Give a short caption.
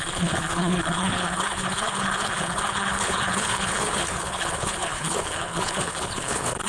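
A flying insect buzzing, a low wavering hum that comes and goes.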